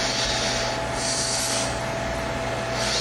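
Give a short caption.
A person breathing through the nose close to the microphone.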